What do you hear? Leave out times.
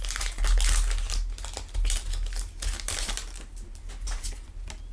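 Foil Pokémon booster pack wrapper crinkling as it is torn open.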